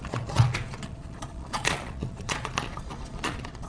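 Plastic Lego bricks clicking and knocking as a hand handles the models, a run of irregular sharp clicks over a faint steady hum.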